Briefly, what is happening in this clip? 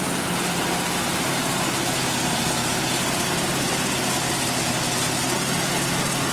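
Diesel engines of heavy earthmoving machinery, a Hitachi tracked excavator and a bulldozer, running steadily with little change in pitch.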